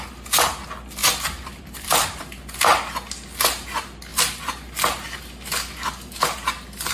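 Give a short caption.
Chef's knife chopping beet greens and stems on a plastic cutting board.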